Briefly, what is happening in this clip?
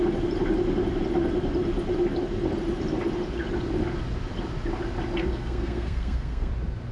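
Bicycle rolling over pavement.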